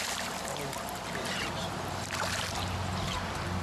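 A hooked largemouth bass splashing at the water's surface as it is fought on the line: a sharp splash at the start, then smaller splashes about halfway and again a little later.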